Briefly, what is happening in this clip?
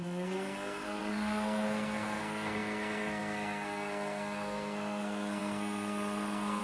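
Lifted Toyota pickup's 22R four-cylinder engine held at high revs during a burnout, with tyres squealing against the road.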